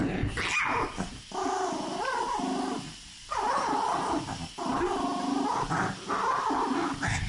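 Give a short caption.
Small Yorkshire terrier growling again and again in long growls, each broken off by a short pause for breath, with a few sharp barks or snaps among them. It is a grumpy warning growl from a dog guarding the fleece blanket it is wrapped in.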